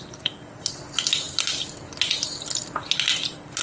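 Mustard seeds spluttering in hot ghee for a tadka: irregular sharp pops over a light sizzle, sparse at first and coming thicker from about half a second in. The popping is the sign that the ghee is hot enough for the rest of the tempering.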